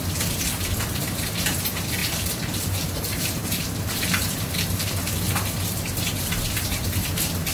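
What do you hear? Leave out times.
Steady rain falling.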